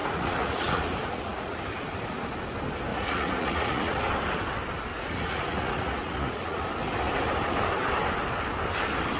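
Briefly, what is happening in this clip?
Sea surf breaking and washing up the sand close by, with wind buffeting the microphone.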